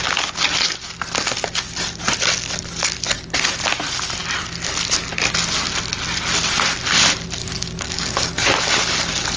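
Paper mailing envelope crinkling and rustling as hands dig inside it and pull out a small boxed item, a dense, irregular run of crackles.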